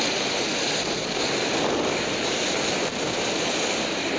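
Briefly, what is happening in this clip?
Steady rush of wind over a skier's body-worn camera microphone during a fast downhill run, mixed with the skis sliding and scraping over packed snow.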